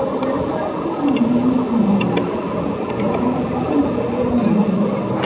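Electric suburban train running along the elevated track, heard from on board: a steady rumble with a slowly wavering tone and a few faint clicks.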